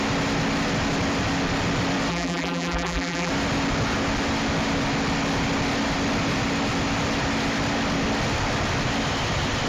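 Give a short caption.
Harsh noise.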